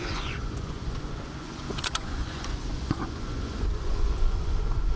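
Wind buffeting the microphone, a low rumbling that swells and grows louder from about four seconds in, with a short sharp click about two seconds in.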